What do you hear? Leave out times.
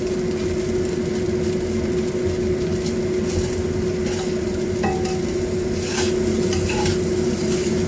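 Oil sizzling and bubbling around rolls deep-frying in a pan, while a spatula scrapes and clicks against a wok as rice is stirred.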